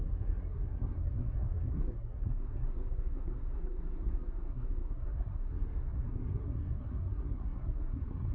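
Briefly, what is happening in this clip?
Peugeot 206 being driven: steady engine and road rumble.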